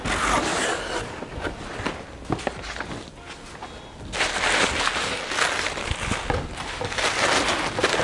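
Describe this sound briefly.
Packaging being handled as an underwater camera dome port is unboxed: a cardboard box opened and plastic wrapping rustling and crinkling, with many small sharp crackles.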